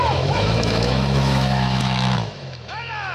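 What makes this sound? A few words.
UTV engine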